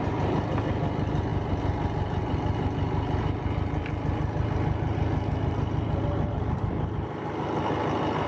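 Boat engine running steadily at idle, an even, fast low throb; the throb briefly weakens about seven seconds in.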